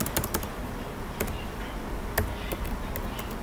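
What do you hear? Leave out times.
Computer keyboard typing: slow, irregular keystrokes clicking one at a time over a steady low hum.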